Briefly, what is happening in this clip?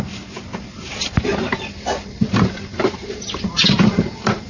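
Clicks and clattering knocks from a homemade tool box's metal hasp latches and hinged lid halves as they are worked by hand.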